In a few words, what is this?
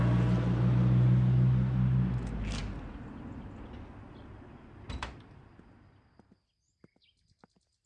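mail truck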